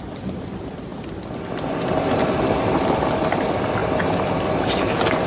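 Chicken in a cream sauce bubbling faintly in a stainless steel frying pan over a high gas flame, building from about two seconds in as the cream heats, with a few light clicks of a wooden spoon stirring it.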